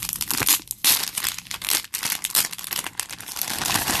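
Plastic shrink wrap being torn and crinkled off a CD album. A few sharp crackles come about a second in, then steadier crinkling near the end.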